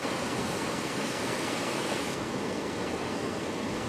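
Loud, steady rush of water pouring through a rocky gorge, a waterfall or torrent heard close by, stepping up a little just after the start.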